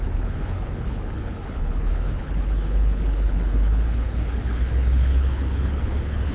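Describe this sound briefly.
Street traffic.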